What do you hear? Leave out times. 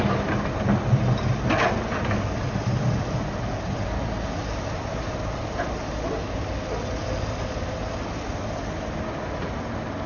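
Diesel engines of a Komatsu PC200 excavator and a dump truck running steadily.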